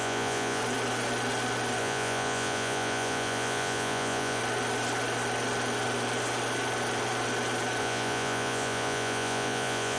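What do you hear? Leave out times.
Film projector running: a loud, unchanging motor whir with a low hum and a thin steady high tone.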